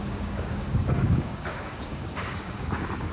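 Footsteps in sandals on paving and wooden decking, a light slap about every half second, the loudest about half a second in, over low wind rumble on the microphone and a faint steady hum.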